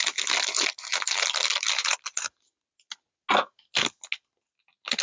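Plastic snack wrapper crinkling as a pack of individually wrapped chewy candies is handled and opened. A dense rustle lasts about two seconds, followed by a few short, separate crackles.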